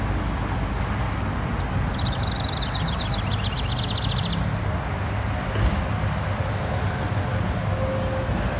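A 2010 Chevrolet Camaro SS's 6.2-litre V8 idling with a steady low exhaust note. About one and a half seconds in, a songbird trills rapidly for about two seconds.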